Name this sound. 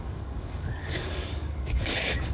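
breathing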